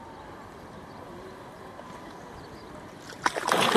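A hooked tambacu thrashing and splashing at the water's surface close to the bank, a sudden loud burst of splashing about three and a half seconds in. Before that there is only a quiet outdoor background.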